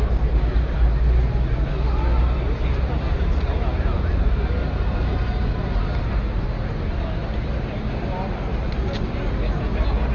Walking around the protest area, from Qingdao E. Rd, Linsen S. Rd.Zhongxiao E. Rd.